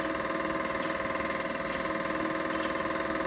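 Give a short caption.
Super 8 film projector running.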